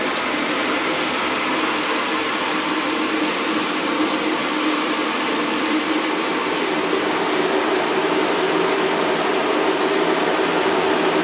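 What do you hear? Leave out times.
Thin streams of water spraying down and splashing into a basin.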